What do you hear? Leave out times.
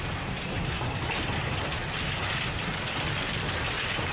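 Narrow-gauge steam locomotive drawing a short train slowly along the track.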